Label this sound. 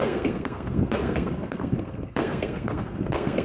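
fireworks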